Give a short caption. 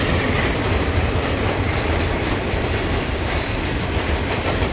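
MLW RS-18 diesel locomotive.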